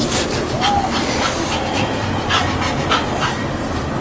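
Shih tzus panting and scuffling as they play-wrestle, with small short scuffs and clicks.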